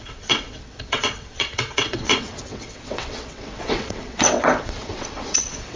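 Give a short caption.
Hand ratchet clicking in rapid runs and bursts, mixed with metallic clinks of a socket and tools against the engine, as the cylinder head bolts of a small engine are run down by hand.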